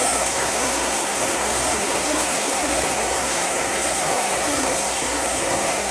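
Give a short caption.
Engine-driven Wood-Mizer bandsaw sawmill cutting through a log: a steady, loud mix of engine and band blade hiss.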